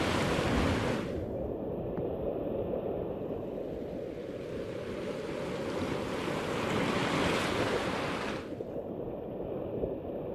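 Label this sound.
ocean waves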